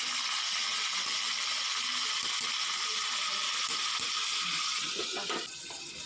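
Boneless milkfish frying in hot oil in a wok, a steady sizzle with a few light taps of the spatula as oil is spooned over the fish. Near the end a metal lid clanks onto the pan and the sizzle drops and turns muffled.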